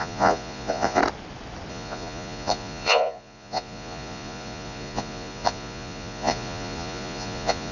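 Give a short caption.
Sharp cracks and crunches, a dozen or so at irregular intervals, as a length of cane is cut and scraped with a sharp stone flake to make a hand-drill spindle.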